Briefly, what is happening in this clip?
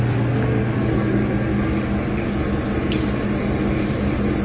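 Water running from a sink tap as a toothbrush is wetted under it, over a steady low hum.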